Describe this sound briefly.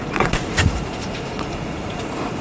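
Plastic push-pin retainers being pressed into a plastic radiator support cover by hand.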